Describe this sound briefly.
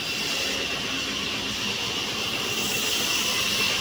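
Woodworking machinery running in a cricket bat workshop: a steady whirring noise with a constant high whine, growing slightly louder.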